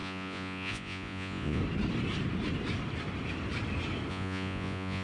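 Steam-hauled train running, with a steady rumble and a regular clicking beat about twice a second.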